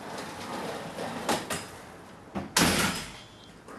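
An apartment front door shutting with a loud thud about three-quarters of the way in, after a few light knocks.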